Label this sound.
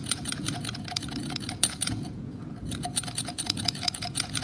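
test tube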